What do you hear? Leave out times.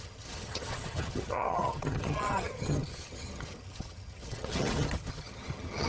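Irregular crunching and scuffing on snow-covered lake ice.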